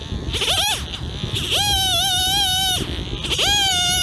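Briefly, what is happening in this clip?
Kazoo being played in several buzzy phrases with short breaks between them, the pitch wavering and gliding up and down.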